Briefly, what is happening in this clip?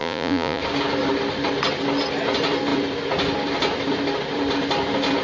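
A metal lathe running while turning a cast V-belt pulley: a steady mechanical din with a constant low drone and no pauses.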